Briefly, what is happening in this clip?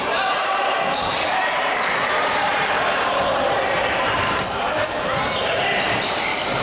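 Live basketball game court sound in a large echoing hall: the ball bouncing on the wooden court among indistinct shouts from players and spectators.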